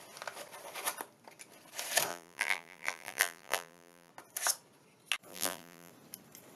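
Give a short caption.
Hands handling a Rokodil Ray Pro laser level and its fabric carry case: scattered clicks, knocks and rustling.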